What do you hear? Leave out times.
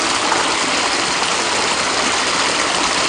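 Waterfall with several cascades falling into a pool, a steady, even rush of falling and splashing water with no change in level.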